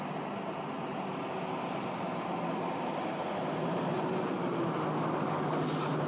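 City transit bus approaching and pulling in to the stop, its engine and tyre noise growing steadily louder, with a sharp click near the end as it comes to a halt.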